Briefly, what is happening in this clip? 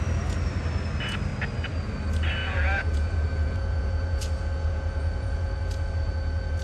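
Diesel locomotives of a stopped work train running.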